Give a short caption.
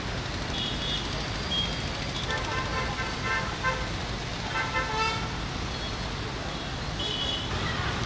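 Heavy traffic at a standstill: a steady rumble of idling engines, with car and motorbike horns honking again and again.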